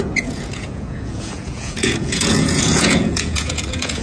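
Toy cars being handled: scattered light clicks and rattles, with a louder rush of noise about two seconds in that lasts a second or so.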